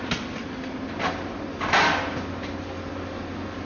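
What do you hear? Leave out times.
Diesel engine of a Doosan tracked hydraulic excavator running steadily while its demolition grapple breaks up the building's masonry.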